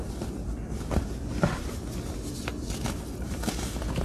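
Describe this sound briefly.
A hand squeezes and crushes crumbly molded powder chunks, making irregular dry crunches and crackles as pieces break and powder sifts through the fingers.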